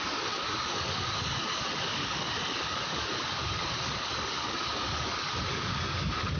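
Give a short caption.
Steady rush of a small waterfall at low water, a thin stream pouring over a rock lip into the gorge.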